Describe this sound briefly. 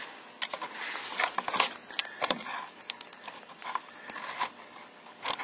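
Scattered clicks, knocks, scrapes and rustles of someone moving about and handling tools and objects, along with handling noise from the hand-held camera.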